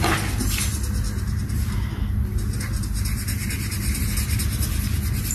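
Felt-tip marker rubbing on paper as a picture is coloured in, over a steady low hum.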